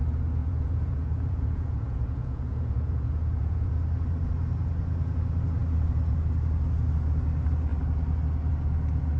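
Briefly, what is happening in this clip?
Steady low rumble of a moving vehicle's engine and road noise.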